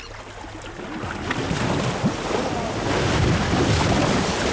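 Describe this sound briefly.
Water splashing and rushing at a boat's stern, with wind on the microphone.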